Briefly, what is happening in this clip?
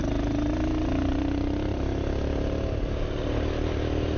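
Royal Enfield Himalayan's single-cylinder engine running under way on a trail ride.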